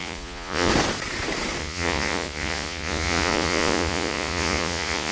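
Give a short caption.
Wind rushing and buffeting over the microphone of a skier moving fast downhill, with skis hissing and scraping over the snow.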